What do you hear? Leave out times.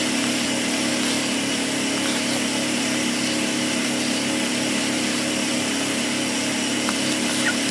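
A steady low hum with a constant level throughout.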